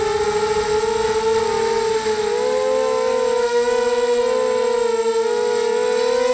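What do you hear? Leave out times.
Brushless motors and propellers of a 250-size mini quadcopter whining in flight, heard close from its on-board camera. Several close tones beat against one another, the pitch dipping and rising a little as the throttle changes.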